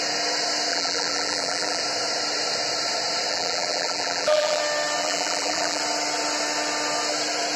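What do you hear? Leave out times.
CNC wood router carving into a wooden board.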